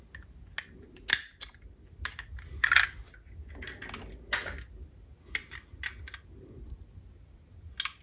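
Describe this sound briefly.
Small diecast metal toy cars clinking and clicking against each other and their box as they are handled. The knocks are sharp and irregular, scattered throughout.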